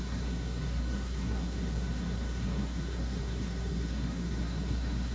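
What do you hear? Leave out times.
Steady low hum with a faint hiss, unchanging throughout; no other sound.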